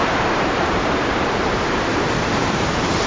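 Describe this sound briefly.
Ocean surf: a steady wash of waves.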